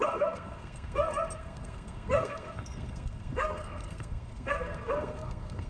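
A dog barking repeatedly, about one bark a second, sometimes two in quick succession.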